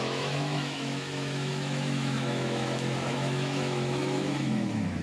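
Full-size SUV's engine revving hard under load as it drives through a deep mud hole. The revs climb over the first second, hold high and steady, then drop away near the end as the driver backs off the throttle.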